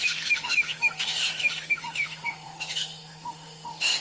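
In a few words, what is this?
bird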